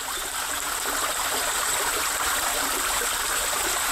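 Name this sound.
stream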